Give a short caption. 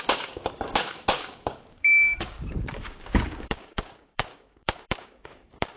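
Sharp gunshot cracks.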